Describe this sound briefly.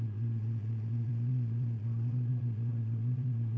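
Steady drone of an airliner's engines heard in flight, a constant deep hum with a fainter higher tone, unchanging throughout.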